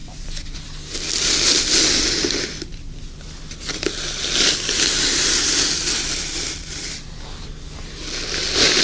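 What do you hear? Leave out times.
A paddle hairbrush and fingers working through a long, thick beard right at a binaural dummy-head microphone.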